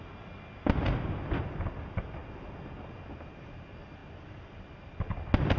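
Aerial firework shells bursting: a sharp bang about half a second in and a few smaller pops, then a quick cluster of bangs near the end, with low rumbling in between.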